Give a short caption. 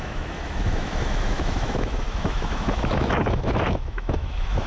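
Wind rushing over the microphone with the low road and engine rumble of a car driving along at speed. The noise shifts abruptly a few times.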